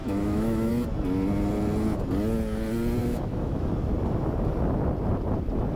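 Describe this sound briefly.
KTM EXC 300 single-cylinder two-stroke enduro engine under way.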